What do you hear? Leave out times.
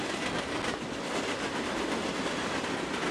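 Freight train cars rolling past: a steady rumble of steel wheels on rail, with irregular clicking from the wheels.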